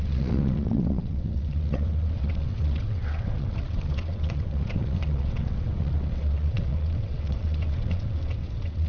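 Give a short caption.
Steady low wind rumble on the microphone of a camera riding along on a moving bicycle, with scattered small clicks and rattles as it rolls over the rough, potholed dirt road.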